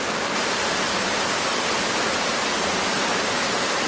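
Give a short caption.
Small waterfall and cascade of a gorge stream, white water pouring over rock ledges in a steady, loud rush.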